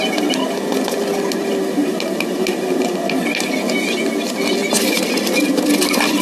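Sheet of aluminium foil crinkling faintly as hands press and fold it, with scattered sharp crackles, the loudest about three seconds in.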